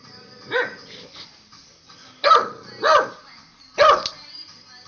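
Olde English Bulldogge puppy barking four times: a weaker bark about a second in, then three loud, short barks close together near the middle and end, each dropping in pitch.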